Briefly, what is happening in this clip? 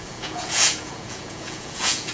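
Sony TC-350 reel-to-reel tape deck fast-winding its tape: a steady whir with a couple of short swishes.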